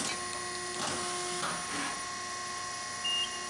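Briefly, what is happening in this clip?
Strippit Super 750 SG 44-ton hydraulic fabricator running a CNC program: a steady hydraulic hum, the punch ram cycling with sharp clacks in irregular clusters, and a motor tone coming and going between strokes as the two-axis gauge moves.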